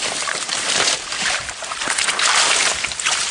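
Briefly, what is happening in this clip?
Hands digging and squelching in wet mud and pulling at grass and stems, with irregular rustling and sloshing close to the microphone.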